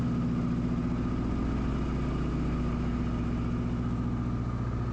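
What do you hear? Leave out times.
Ford Tri-Motor's radial engines running at cruise in flight, heard from inside the cabin: a loud, steady drone whose low tones slowly swell and fade against each other.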